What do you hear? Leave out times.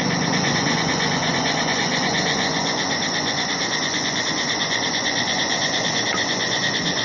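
Steady chorus of insects with a high, even buzz throughout.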